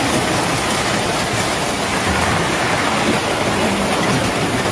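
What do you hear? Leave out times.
Toy electric trains running on metal track: a steady rumble and whir of wheels and motors.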